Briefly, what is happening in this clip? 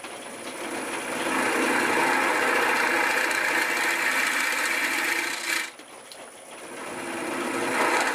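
Wood lathe spinning a bowl blank while a hand-held turning chisel cuts into the inside, hollowing the bowl: a loud, rasping cut.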